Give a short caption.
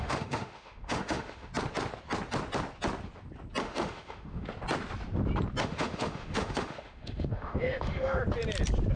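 Dozens of pistol shots from a competition handgun, fired in fast pairs and strings.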